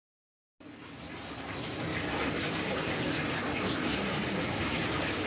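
Water running from a tap into a bathtub, a steady rush that starts about a second in and grows louder over the next second.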